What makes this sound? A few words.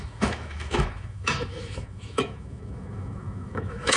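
knocks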